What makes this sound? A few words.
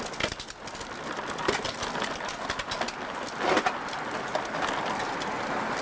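toy tractor wheels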